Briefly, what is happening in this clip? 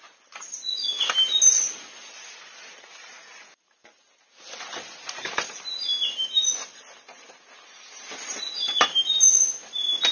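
Small birds chirping in quick clusters of short high calls that fall in pitch, heard several times. Under them, stretches of rustling, scraping noise with scattered clicks start and stop abruptly.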